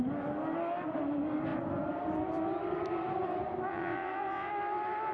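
Porsche 911 GT3 rally car's flat-six engine accelerating hard, its note rising steadily in pitch as the car comes up the road.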